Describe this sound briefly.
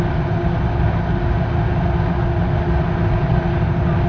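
Diesel-fired foundry furnace running at full heat while it melts iron: a steady, deep roar from the burner and its air blower, with a faint even hum over it.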